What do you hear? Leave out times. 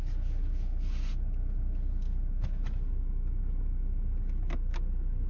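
Car engine idling, heard inside the cabin as a steady low rumble. Over it come sharp clicks from controls being handled.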